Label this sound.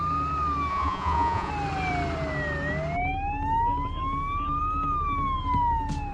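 siren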